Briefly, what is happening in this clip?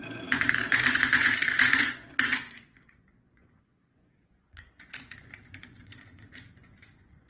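Glass marbles rolling and clacking down a wavy wooden HABA slope.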